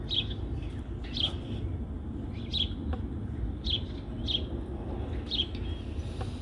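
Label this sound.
bird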